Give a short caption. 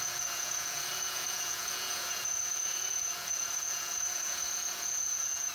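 Planet Power EID-700 RV 13 mm electric drill starting with a rising whine and running steadily under load as a large bit bores through thick iron.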